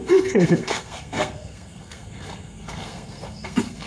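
Crickets chirring faintly and steadily in the background, after a brief bit of voices at the start, with a single sharp knock near the end.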